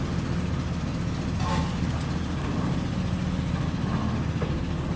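Heavy engine running steadily with an even, low drone.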